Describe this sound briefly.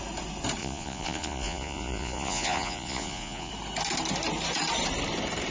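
Tractor diesel engine running steadily.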